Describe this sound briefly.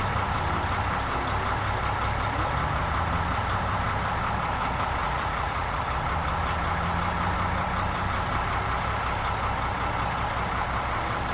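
Road vehicle engines idling steadily.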